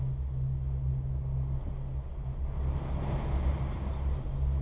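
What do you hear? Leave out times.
Strong wind rumbling against a chairlift's closed bubble hood and the microphone, a loud, steady low rumble.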